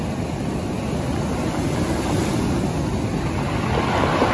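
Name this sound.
ocean waves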